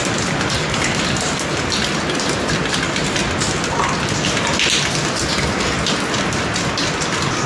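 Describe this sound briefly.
Steady hiss of running water in a limestone resurgence cave.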